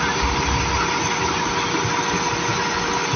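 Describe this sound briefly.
Fire engine idling in its station bay, a steady low hum.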